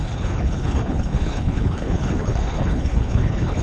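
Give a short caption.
Wind buffeting the camera microphone over the rattle and rumble of a Foes Hydro 2 downhill e-bike's tyres and frame on rough dirt and gravel at speed.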